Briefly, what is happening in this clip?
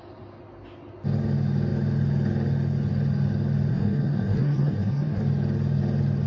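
A steady mechanical hum with a constant low drone.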